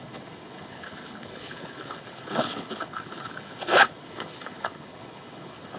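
Metal zipper on a Coach wristlet being pulled along its track in two short zips, the second about three and a half seconds in being the sharper and louder, with light handling clicks in between.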